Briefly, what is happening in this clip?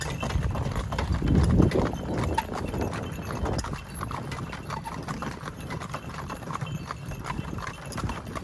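Pair of harnessed horses clip-clopping steadily on a dirt and gravel lane as they pull a horse-drawn cart.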